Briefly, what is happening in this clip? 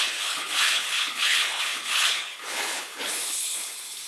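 Hand air pump inflating a float tube's bladder.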